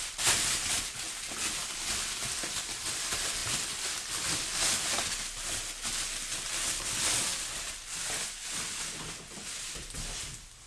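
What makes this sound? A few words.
bubble wrap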